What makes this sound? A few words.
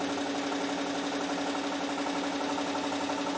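embroidery machine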